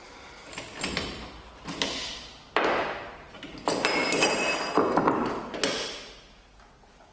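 Steel clanking and clinking as a three-jaw gear puller is handled and lifted off a rear wheel hub resting on a wooden block: a string of knocks, the loudest between about two and a half and five and a half seconds in, several with a short metallic ring.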